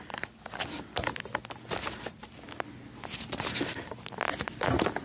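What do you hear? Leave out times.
Close-up handling noise of a phone camera being set up in its holder: irregular light clicks, taps and rustles.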